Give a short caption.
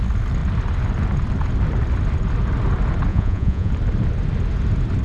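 Wind buffeting the microphone over the tyre noise of an e-bike rolling along a dirt jeep track, steady throughout.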